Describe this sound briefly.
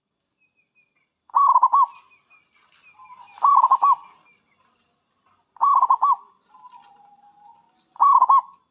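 Zebra dove (perkutut) cooing.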